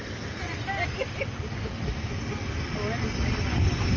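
Steady outdoor noise on an airport apron: a low rumble under an even hiss, with faint voices in the distance.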